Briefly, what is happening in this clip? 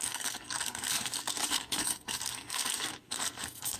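Clear plastic parts bag crinkling as it is handled.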